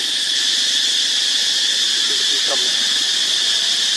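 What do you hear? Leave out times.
Steady high-pitched drone of forest insects, with faint distant voices underneath.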